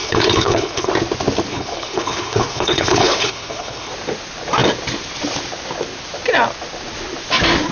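Hands rummaging through a padded baby-bottle box, with plastic bottle parts clicking and the fabric rustling in several short spells.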